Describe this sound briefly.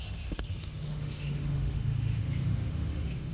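Domestic chicks peeping around their mother hen.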